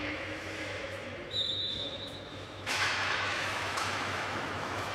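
Referee's whistle blown once, one steady high note lasting about a second and a half, then a steady hiss of rink noise.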